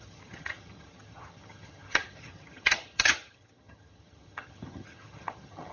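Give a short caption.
Hands handling a diamond painting canvas and a pair of scissors: light rustles and soft taps.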